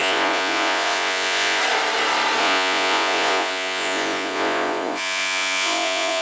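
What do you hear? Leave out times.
Cordless jigsaw cutting through plywood paneling in two runs.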